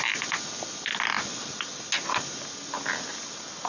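Vinyl upholstery cover and its plastic clip being pressed by hand into the channel of a plastic console lid frame: two louder rustling bursts, near the start and about a second in, then scattered light clicks and taps.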